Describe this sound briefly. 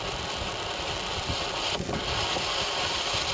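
Broekhoff "White Fountain" Category 1 ground fountain firework burning, a steady rushing hiss as it sprays white sparks.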